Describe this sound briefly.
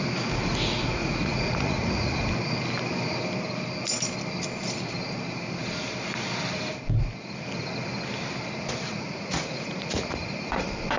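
Night ambience with a steady chirring of insects.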